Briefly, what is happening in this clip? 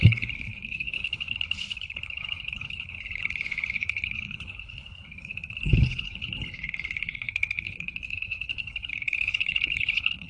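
A spring breeding chorus of frogs.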